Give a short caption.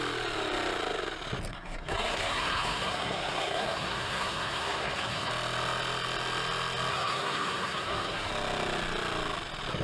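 Corded jigsaw cutting notches in grooved plywood siding.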